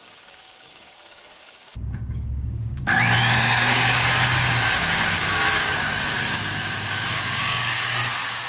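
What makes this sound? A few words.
circular saw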